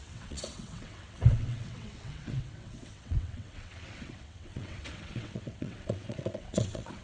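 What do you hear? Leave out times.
Microphone handling noise: a handheld microphone being moved and set on its stand.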